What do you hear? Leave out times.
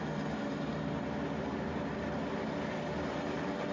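Alstom diesel-electric locomotive working at full power as it hauls a heavy container freight train, its engine note steady and growing steadily louder as it approaches.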